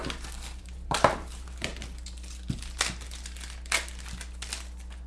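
Plastic packaging crinkling and rustling in a string of short bursts as a graded trading card in a clear plastic slab is unwrapped by hand. Low electrical hum underneath.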